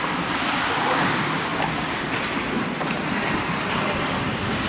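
Steady rushing and scraping noise of hockey skates gliding on rink ice, heard through a referee-worn GoPro's microphone with the rush of air over it as he skates.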